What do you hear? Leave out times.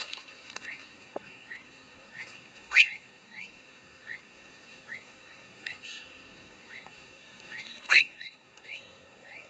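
Blue-faced honeyeaters bathing in a birdbath: a few short bouts of splashing and wing-beating in the water, with a bird chirping over and over in short rising notes and several sharp, loud calls.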